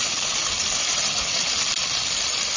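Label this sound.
wildfire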